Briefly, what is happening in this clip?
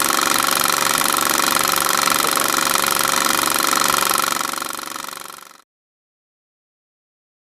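Film projector running: a steady, rapid mechanical clatter with a whirring hum.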